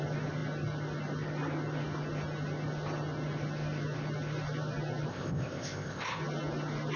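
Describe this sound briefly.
A steady low hum over a hiss of background noise.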